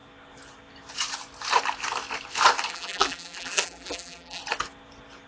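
A baseball card pack's wrapper being torn open and crinkled by hand: a crackling rustle that starts about half a second in and stops about a second before the end.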